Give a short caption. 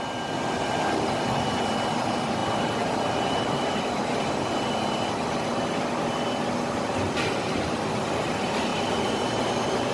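Steady running noise of shoe-factory machinery around a rotary shoe-making machine, with a thin steady high tone.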